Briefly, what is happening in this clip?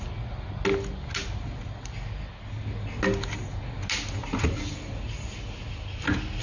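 Scattered sharp clicks and light metallic knocks, about ten of them at uneven intervals, from a car radio head unit's sheet-metal chassis and circuit board being handled and taken apart by hand. A low steady hum lies underneath.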